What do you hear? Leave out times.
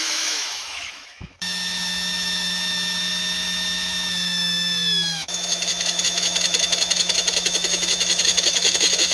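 An angle grinder cuts into steel with a cutoff disc. After a brief gap, a cordless drill runs steadily and bores through the steel blade. In the last part, an angle grinder grinds the blade, its pitch wavering as it bites.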